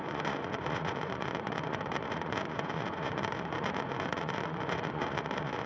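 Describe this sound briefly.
Steady in-flight drone of airflow and jet engines inside a KC-135 Stratotanker's boom operator pod, unbroken, with a few steady hums running through it.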